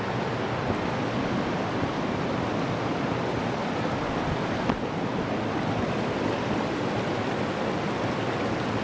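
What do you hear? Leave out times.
Small river cascading over rock ledges, a steady rush of water.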